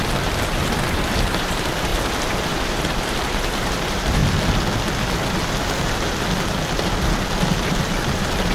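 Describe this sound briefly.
Steady rain falling hard on surfaces.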